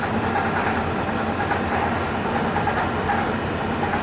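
Steady mechanical drone of plastic-recycling machinery running.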